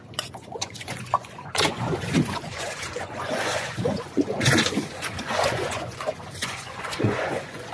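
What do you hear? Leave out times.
Sea water sloshing and splashing against the hull of a small outrigger boat, with scattered clicks and scrapes of spoons on plates.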